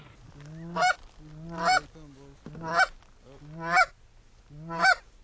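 Canada goose call blown by hand: five honks about a second apart, each a low note that breaks sharply up into a higher one.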